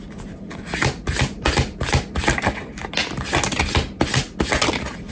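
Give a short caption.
A deck of tarot cards being shuffled overhand, passed in packets from hand to hand.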